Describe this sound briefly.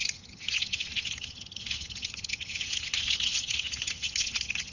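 Foil being crinkled and torn right at the microphone: a dense, steady crackle of many small crinkles and tears.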